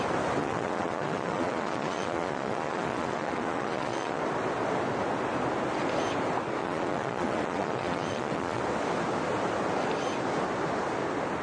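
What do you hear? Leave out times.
Ocean surf breaking and washing steadily onto the beach.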